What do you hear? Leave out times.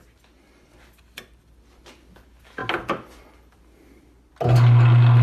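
A few light clicks and knocks as the headstock levers are handled.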